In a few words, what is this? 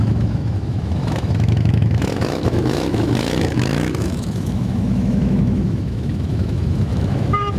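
motorcycle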